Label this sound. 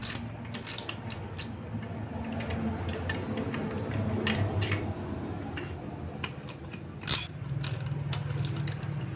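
ratchet wrench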